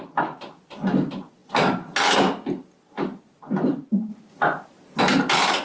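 Kick-starting a 1999 Honda CR125's single-cylinder two-stroke engine from cold: two clattering kicks, about 2 and 5 seconds in, turn the engine over without it catching.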